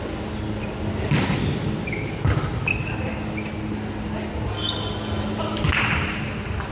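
Volleyball being struck during a rally: three sharp smacks, about a second in, about two seconds in, and about five and a half seconds in, the last two loudest, each echoing in the big hall.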